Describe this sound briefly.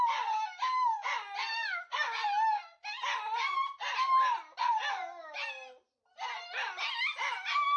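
Two puppies whining and crying almost without pause, high wavering cries that rise and fall and often overlap: heavy begging for attention.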